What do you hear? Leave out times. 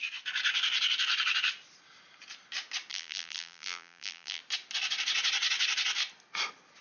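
Rasping, scraping strokes of a hand-held knapping tool worked along the edge of a stone flake, shaping its edge.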